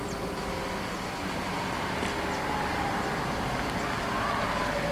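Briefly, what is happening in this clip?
Regional train approaching on the line. A steady rumble with a faint high whine grows slowly louder.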